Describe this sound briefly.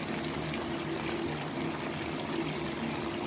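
Chicken wings simmering and sizzling in sauce in a wok: a steady crackling fizz, with a constant low hum underneath.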